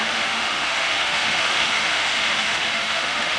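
Small outboard motor running steadily, pushing the boat at trolling speed, under an even hiss.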